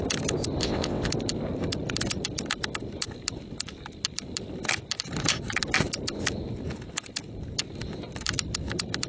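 Mountain bike rattling over a rough dirt singletrack descent: a run of sharp, irregular clicks and knocks, bunched in clusters, over a low steady rumble of wind and rolling tyres.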